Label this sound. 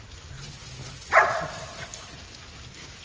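dog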